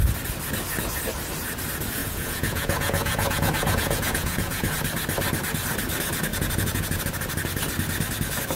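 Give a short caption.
A cotton pad rubbing over the shroud of an Nvidia Quadro NVS 420 graphics card, soft and even.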